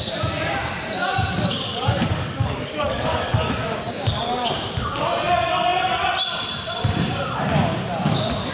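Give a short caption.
A basketball bouncing on a hardwood gym floor amid players' voices and calls, echoing in a large hall.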